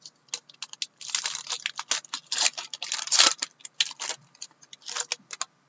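A trading-card pack handled and opened by hand: a rapid run of clicks, snaps and scrapes, densest in the middle, stopping about a second before the end.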